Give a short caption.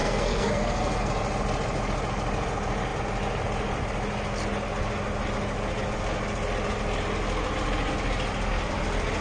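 DAF XF 460 tractor unit's PACCAR MX-13 straight-six diesel idling steadily with an even low throb.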